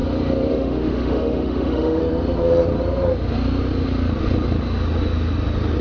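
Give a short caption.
Honda XRE 300's single-cylinder engine running at low revs close to the microphone as the bike moves slowly through traffic, its pitch rising and falling with the throttle. A few sharp clicks are heard along the way.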